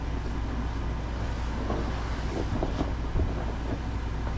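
Steady rushing hum of an older Sleep Number bed's two air chambers deflating through the bed's pump. A few faint rustles and knocks of the foam panel and cover being handled come about halfway through.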